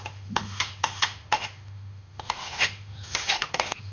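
A steel spoon scraping ground soaked chickpea paste out of a steel mixer-grinder jar: a series of faint, irregular scrapes and clinks of metal on metal.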